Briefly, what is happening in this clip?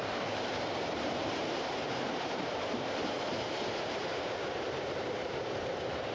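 Glacier Express train running on metre-gauge track, heard from on board: a steady rolling rumble of the wheels on the rails.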